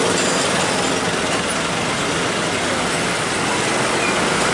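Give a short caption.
Road traffic crossing close by: a loaded diesel dump truck's engine passing, with a stream of motorcycle and scooter engines running in a steady din.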